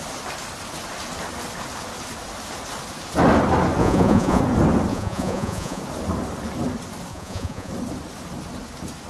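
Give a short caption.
Steady heavy rain.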